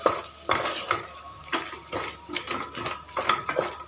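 Wooden spatula stirring a thick onion-tomato masala in a pressure cooker pot, with irregular scrapes and light knocks against the metal sides.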